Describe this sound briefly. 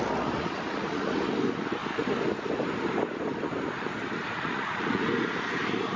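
De Havilland Canada Dash 8-200's twin Pratt & Whitney Canada PW123 turboprop engines running, heard from behind the aircraft.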